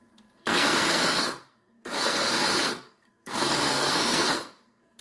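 Countertop blender running in short pulses, three full bursts of about a second each with the fourth starting near the end, churning a thick load of cooked rice, eggs and milk into batter.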